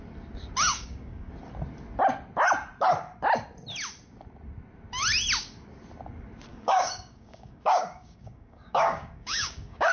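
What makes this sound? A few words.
dog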